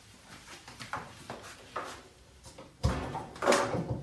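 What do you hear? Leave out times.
Handling noise from a power cord being plugged into a wall outlet: scattered light knocks and rustles.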